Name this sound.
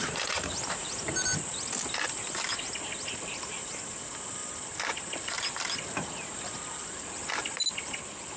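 camera shutter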